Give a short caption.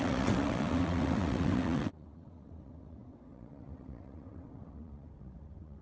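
Automated side-loader garbage trucks at work.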